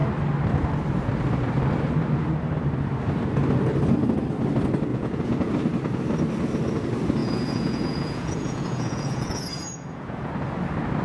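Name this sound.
train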